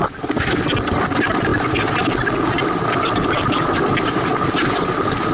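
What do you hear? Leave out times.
Steady rushing noise of wind and water along a sailboat's hull as it sails under way.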